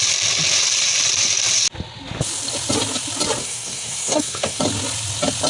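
Onions and tomatoes sizzling loudly in hot oil as a spatula stirs them. About one and a half seconds in it cuts to a quieter hiss of potato sticks frying in oil, with short clicks and scrapes of a perforated metal skimmer against the pan as they are turned.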